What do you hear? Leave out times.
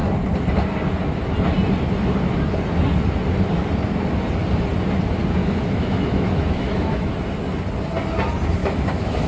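New York City Subway 7 train running on the track: a steady low rumble.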